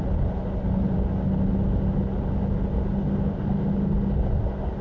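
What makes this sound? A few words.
car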